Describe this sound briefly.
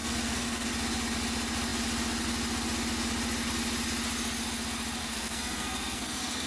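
Sawmill band saw running steadily as it rips a teak log lengthwise: a constant hum of the machine under the noise of the blade cutting through the wood.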